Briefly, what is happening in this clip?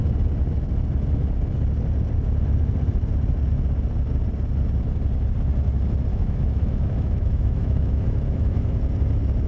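KTM 1290 Super Adventure S's V-twin engine running steadily at a constant cruising speed, under a loud, even rumble of wind and road noise on a wet road.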